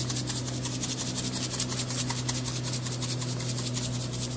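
Chili sauce sizzling and simmering in a hot aluminum pan: a rapid, even crackle of several small pops a second over a steady low hum.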